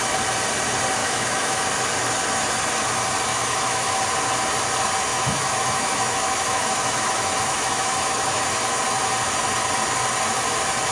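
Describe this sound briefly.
Steady, unchanging hum and hiss of an 8mm film projector running.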